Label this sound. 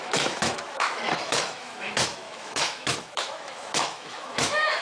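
hand drumming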